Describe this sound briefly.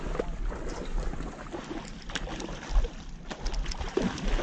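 A hooked salmon splashing and thrashing at the river's surface near the bank, with water sloshing and scattered knocks and rustles as the landing net is picked up from the grass and brought to the water.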